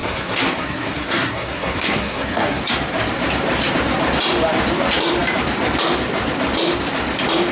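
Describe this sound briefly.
Sawmill machinery running steadily.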